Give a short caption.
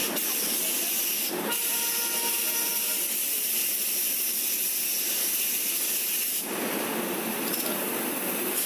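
Passenger coaches of a departing train rolling past close by.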